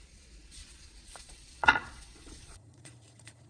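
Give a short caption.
Mostly near silence with small kitchen handling sounds.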